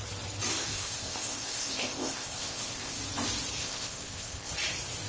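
Sliced onions sizzling as they brown in hot oil in a pan, stirred with a metal spatula, with a few short scrapes of the spatula against the pan over a steady low hum.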